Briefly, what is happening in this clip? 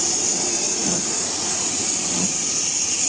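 Steam locomotive hissing steam steadily.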